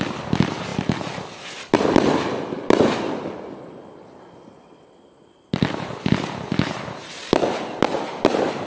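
A 500 g, 24-shot 'No Man's Land' consumer fireworks cake firing two volleys, about five seconds apart. Each volley is a quick run of softer pops followed by three loud, sharp bangs, then dies away.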